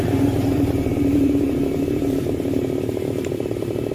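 Two-stroke chainsaw engine running steadily while it cuts into a tree trunk.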